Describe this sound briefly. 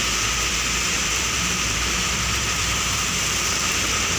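Heavy rain pouring onto a wet road, a steady hiss, mixed with passing trucks' tyres swishing through the water.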